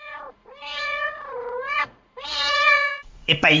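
A domestic cat meowing three times: a short meow, a long drawn-out one that dips and then rises at its end, and a steadier one. A voice starts speaking just before the end.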